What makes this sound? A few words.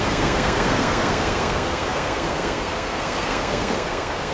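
river rapids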